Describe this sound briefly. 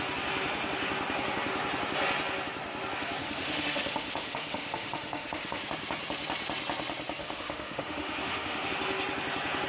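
Engine-driven circular sawmill running, its large disc blade ripping a kapok log lengthwise into boards. The engine's steady drone carries a sharper rattle from the blade in the wood that comes and goes as the log is pushed through.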